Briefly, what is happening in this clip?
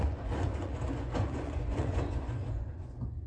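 Front-loading washing machine mid-wash.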